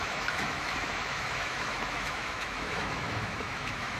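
Steady low background hiss with a few faint ticks, and no clear source.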